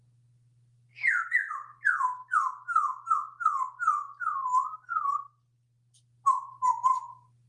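African grey parrot whistling a quick run of about a dozen short notes, each sliding down in pitch, then after a brief pause three more whistled notes with a few clicks near the end.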